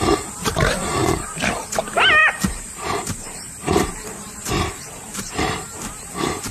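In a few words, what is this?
lion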